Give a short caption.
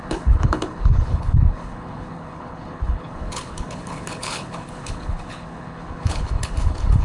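Thin bamboo strips clicking and rustling as they are woven by hand into a crossed basket base.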